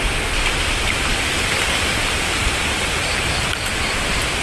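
Steady hiss of outdoor background noise, with a few faint clicks as small lagnob fruits are bitten open, the sharpest about three-quarters of the way through.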